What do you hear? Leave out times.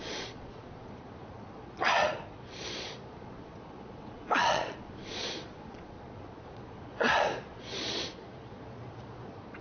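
A man's sharp, forceful exhalations, about ten of them, one with each repetition of a seated two-arm dumbbell hammer curl.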